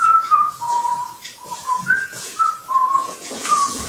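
A man whistling a tune in short held notes that step up and down. Near the end there is a rustle and a low thump as he moves in.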